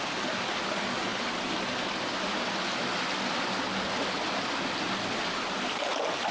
river simene, symondsbury. uk - stream